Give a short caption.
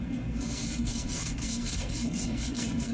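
Knife sawing back and forth through the crust of a seeded loaf on a wooden cutting board: quick, repeated rasping strokes in two runs.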